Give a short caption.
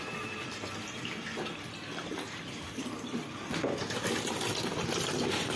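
Tap water running through a freshly opened supply tap and hose into the tub of a twin-tub washing machine.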